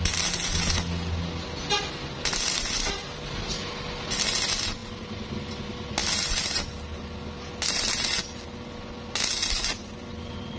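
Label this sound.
welding arc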